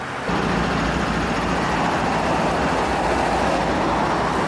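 Canadian Pacific GE AC4400CW diesel locomotives passing close by, engines running with a steady low drone over rail and wheel noise. The sound jumps suddenly louder about half a second in and stays loud.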